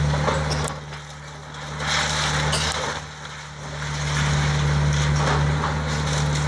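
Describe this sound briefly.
John Deere tracked excavator's diesel engine running steadily while its arm tears into a wood-frame house, with the cracking and crunching of splintering framing and falling debris.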